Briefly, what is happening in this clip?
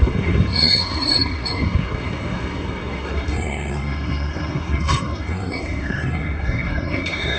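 Exo commuter train of bilevel coaches rolling along the platform.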